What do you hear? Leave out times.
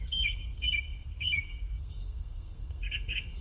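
A small songbird singing.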